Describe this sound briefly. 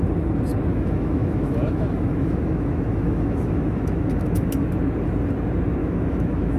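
Steady drone of an airliner cabin at cruise altitude: engine and airflow noise heard from a window seat beside the engine.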